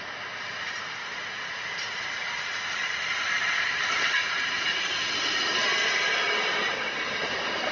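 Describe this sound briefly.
A procession of rail speeders running along the track one after another, their steel wheels on the rails and small engines making a steady running noise that swells as each car passes.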